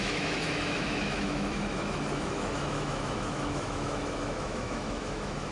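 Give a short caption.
Metro-North EMD GP35R diesel locomotive running as it rolls slowly past.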